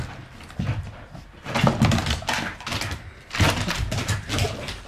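A Dalmatian and a small puppy playing rough together: thuds, bumps and scrabbling paws on a wooden floor and rug. The knocks come in clusters, near the start, around two seconds in, and again through the second half.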